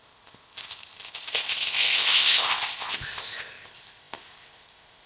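Whole watermelon crushed under a car tyre: a wet crunching and splattering that builds about a second in, is loudest for about a second and a half, and ends in a dull thump before fading.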